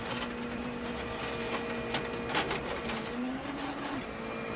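Ford Fiesta RS WRC rally car's turbocharged four-cylinder engine running at a steady high pitch. The pitch rises briefly about three and a half seconds in, then settles back, with scattered sharp clicks throughout.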